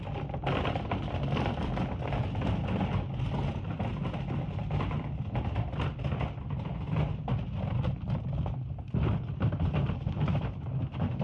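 Casters of a tack trunk rolling over a concrete floor and then dirt: a continuous rattling rumble, with a short dip about eight and a half seconds in.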